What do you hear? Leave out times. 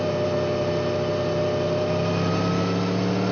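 Yamaha MT-10's crossplane inline-four engine running under way as the bike is ridden.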